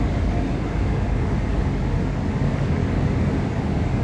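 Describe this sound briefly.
Incheon Subway Line 1 train running between stations, heard from inside the passenger car: a steady low rumble of wheels on track.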